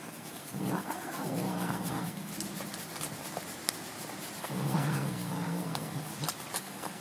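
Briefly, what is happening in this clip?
Domestic cat growling.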